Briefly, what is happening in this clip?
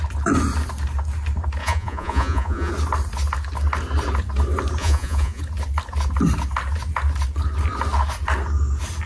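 Small irregular clicks and ticks of tiny screws and parts being handled and fitted into an RC car chassis.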